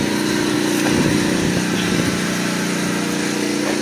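Pressure washer running with a steady drone while its water spray hisses against a semi truck's wheel and tyre.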